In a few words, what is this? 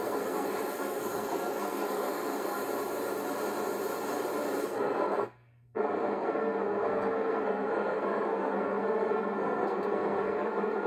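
spray gun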